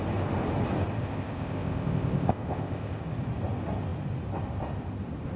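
A loud, steady, deep rumbling noise with no clear rhythm.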